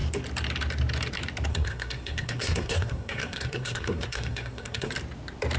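Typing on a computer keyboard: a quick, uneven run of key clicks with a short pause about three seconds in.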